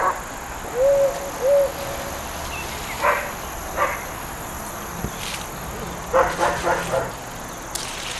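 Dog barking several times with pauses between, ending in a quick run of barks.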